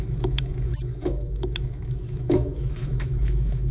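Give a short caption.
Wind buffeting a camera microphone on a moving bicycle: a steady low rumble, with scattered sharp clicks and rattles from the ride.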